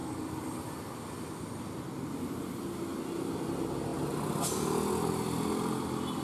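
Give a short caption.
Heavy trucks, cars and motorcycles passing through a hairpin bend one after another, their engines rumbling.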